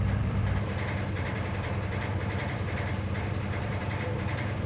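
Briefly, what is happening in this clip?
Engine-driven paddy-wheat multicrop thresher running steadily, a constant deep machine hum.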